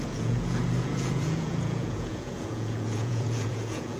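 A low motor hum that shifts in pitch a couple of times, with a few faint taps of a cleaver on a wooden cutting board as raw pork is cut.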